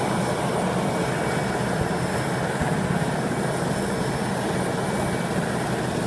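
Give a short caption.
Westland Sea King rescue helicopter running steadily on the ground: the turbine engines and turning rotors make a continuous, even noise with a faint high whine.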